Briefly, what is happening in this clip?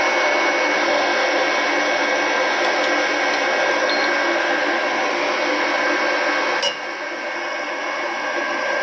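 A fan running with a steady whir and a faint high whine.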